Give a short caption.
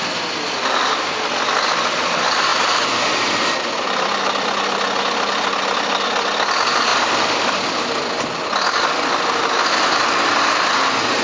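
Scania R560 truck's 16-litre V8 diesel running close by: a loud, steady engine sound with a lot of hiss.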